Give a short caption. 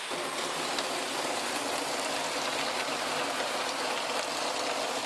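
Heavy rain pouring steadily onto a street and rooftops.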